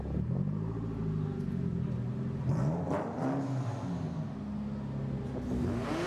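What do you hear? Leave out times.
Modified Japanese performance cars accelerating hard through a concrete tunnel, exhausts loud.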